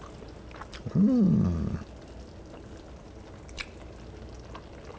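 A man's short single-syllable vocal sound, like a hummed 'mmm', about a second in, its pitch rising then falling. The rest is faint background with a couple of soft clicks.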